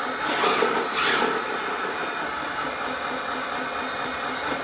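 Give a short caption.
JDM-98 1/14-scale metal hydraulic RC bulldozer running with a steady, evenly repeating mechanical whirr from its hydraulic system and built-in sound unit.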